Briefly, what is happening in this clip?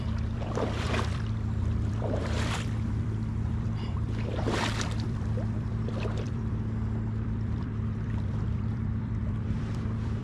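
Steady rush of river water around a wading angler, with wind on the microphone and a low steady hum.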